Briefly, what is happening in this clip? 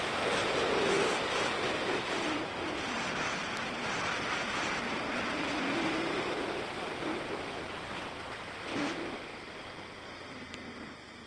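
BMW G650GS single-cylinder motorcycle engine running under way, its pitch rising and falling with the throttle, under a steady rush of wind noise.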